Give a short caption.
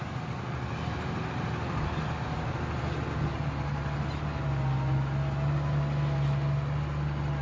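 Heavy diesel engine of a construction vehicle running under load, its speed rising and falling.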